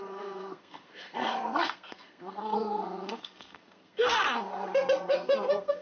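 Small dog growling in rough play, a few drawn-out growls followed by a loud call and then a quick run of short yips about four and a half seconds in.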